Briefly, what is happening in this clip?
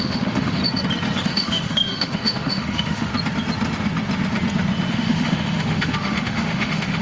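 Heavy diesel engines of Caterpillar earthmoving machines (wheel tractor-scrapers and dozers) running under load, a steady low drone whose pitch rises and falls as the machines work.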